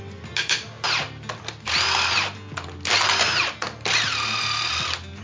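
Impact wrench undoing the cylinder head bolts on a Nissan TD42 diesel, in three short whirring bursts, the last one longest, with its whine dropping in pitch. A few metallic clicks and clinks come before the first burst.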